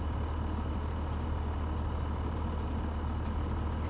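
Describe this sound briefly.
John Deere 7610 tractor's six-cylinder diesel engine running steadily while pulling a no-till grain drill.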